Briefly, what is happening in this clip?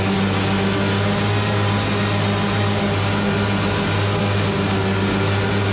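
A machine running steadily and loudly, with a deep even hum and a higher steady tone over a wash of noise.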